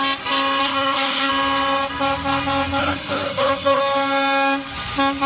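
School bus horns honking as the buses drive by: long held blasts with only brief breaks, turning into a string of short honks near the end, over a low engine rumble.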